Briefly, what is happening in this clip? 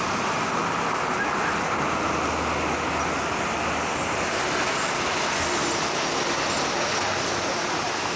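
Steady urban street traffic noise, a continuous wash of passing vehicles with no single event standing out.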